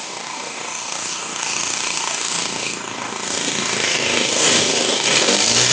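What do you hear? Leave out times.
Radio-controlled model biplane's engine and propeller droning, growing louder as the plane closes in on a low pass.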